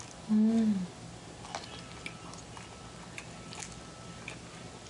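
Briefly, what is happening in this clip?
A person chewing a mouthful of bread, with faint wet mouth clicks.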